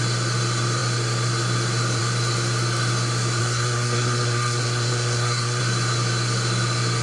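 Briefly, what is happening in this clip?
HFI 3 kW induction heating system running under power while heating a brass faucet joint: a steady low hum with fainter, higher steady tones above it, unchanging throughout.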